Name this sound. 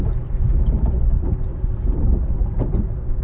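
wind and waves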